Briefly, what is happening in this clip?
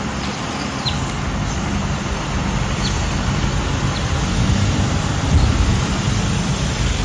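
Wind buffeting the microphone in uneven low rumbling gusts, over the steady sound of street traffic.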